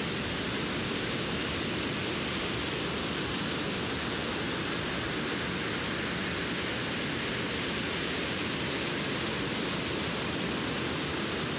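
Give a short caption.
Surf breaking on a sandy beach: a steady, even rush of waves with no single crash standing out.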